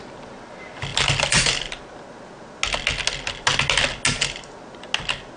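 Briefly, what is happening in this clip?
Computer keyboard typing in several short bursts of rapid keystrokes.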